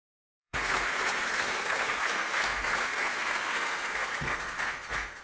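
Audience applauding. It cuts in sharply under half a second in and dies away near the end.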